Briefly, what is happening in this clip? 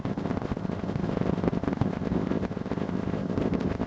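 Steady road and wind noise of a car driving at speed, heard from inside the car.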